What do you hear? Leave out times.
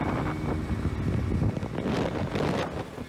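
1975 Hercules W2000's single-rotor Sachs Wankel engine running steadily as the motorcycle is ridden along, mixed with heavy wind rush on the microphone.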